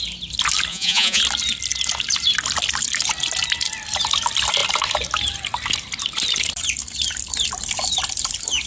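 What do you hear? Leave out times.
Water from an outdoor tap running and splashing onto a raw whole chicken in a metal tray as it is rinsed by hand.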